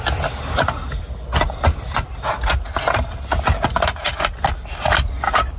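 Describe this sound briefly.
Irregular clicks, taps and light knocks of a UConnect radio's aluminium housing and circuit-board assembly being handled and pressed together by hand.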